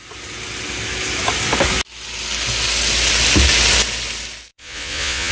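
Food sizzling as it is stir-fried in a hot pan, with a few light clinks of a utensil about one and a half seconds in. The sizzle cuts off abruptly twice and swells back up.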